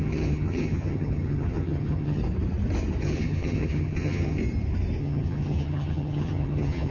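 Freight train's tank cars and covered hoppers rolling past: a steady low rumble of steel wheels on rail, with irregular clicks and clanks as the wheels cross the rail joints.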